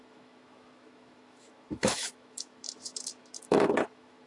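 Dice being handled and knocked on a tabletop: two loud clattering knocks about a second and a half apart, with a run of light clicks between them.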